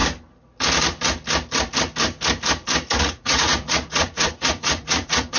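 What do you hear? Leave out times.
Smith Corona Coronet Super 12 electric typewriter being typed on quickly.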